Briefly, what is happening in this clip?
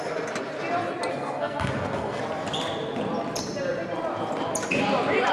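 A basketball bouncing on a hardwood gym floor amid voices of players and spectators, in a large, echoing gym.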